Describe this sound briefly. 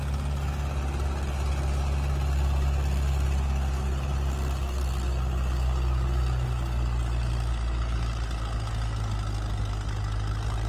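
1955 Minneapolis Moline GB tractor's propane-fuelled engine running steadily under heavy load through a pull, with a low drone.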